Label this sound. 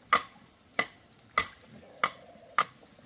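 tool strikes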